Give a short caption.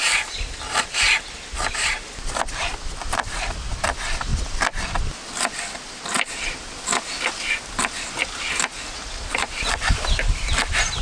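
Kitchen knife dicing bell peppers on a wooden cutting board: a fast, uneven run of sharp taps as the blade cuts through and strikes the board.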